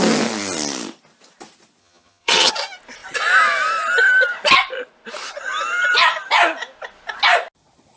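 A dog growls for about a second. After a short pause a small terrier puppy barks in a run of high-pitched yips and whining calls whose pitch rises and falls, with several sharp barks near the end.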